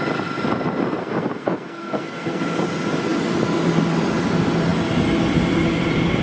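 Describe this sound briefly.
An electric train running past, with a steady whine from its electric traction motors over the rumble of wheels on rail, growing louder as it nears.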